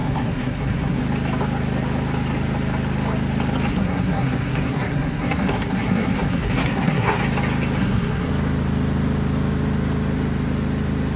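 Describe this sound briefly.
Riding lawn mower engine running steadily at a constant speed.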